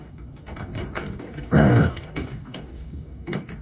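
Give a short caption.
Irregular small clicks, taps and rustles of hands and a screwdriver working thermostat wire into the terminal block of a boiler zone switching relay, with a few louder knocks.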